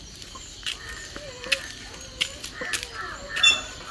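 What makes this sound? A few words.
rooster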